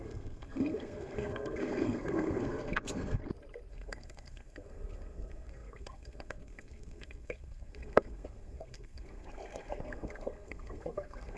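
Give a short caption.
Muffled underwater wash of moving water heard through an action camera's waterproof housing while snorkeling, with scattered short clicks throughout.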